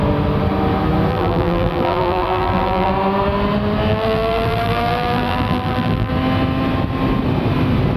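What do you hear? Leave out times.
Yamaha FZ6's 600 cc inline-four engine heard from the rider's seat at highway speed. The engine note rises and falls as the bike accelerates and eases off in traffic.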